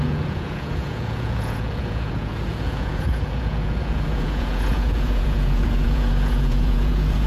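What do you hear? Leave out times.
Heavy diesel engines of a log loader and a log truck running, the engine note shifting as the loader lifts a bundle of logs off the truck.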